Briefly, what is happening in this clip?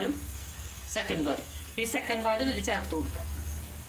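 Masala-coated fish pieces sizzling as they fry in a steel pan and are stirred with a spatula.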